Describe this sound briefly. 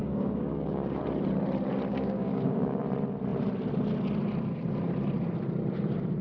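Propeller aircraft engines of a formation of three planes passing overhead.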